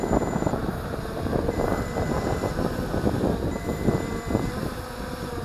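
Low-battery warning from the MJX Bugs 12 EIS drone's remote controller: a beep at two high pitches, about a second long, repeating every two seconds while the drone returns home on a nearly flat battery. Underneath, wind buffets the microphone and the drone's brushless motors hum steadily.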